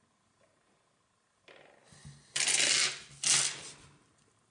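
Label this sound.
stones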